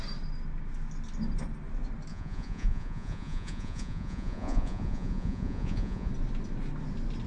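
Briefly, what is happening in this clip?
Passenger elevator car in motion, heard from inside the car: a steady low rumble and hum with a few faint ticks and rattles.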